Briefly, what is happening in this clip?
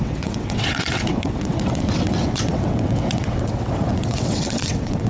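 Light, scattered clicks and taps of a knife cutting vegetables by hand over plastic bowls.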